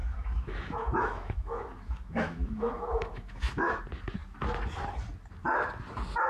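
Dogs barking in a string of short, sharp barks, the two loudest near the end.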